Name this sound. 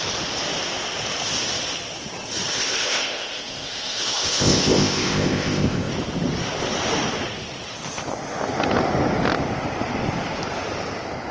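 ocean waves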